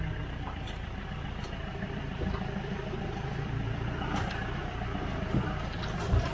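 Vehicle engine running while driving along a rough dirt track, a steady low rumble with a couple of thumps near the end.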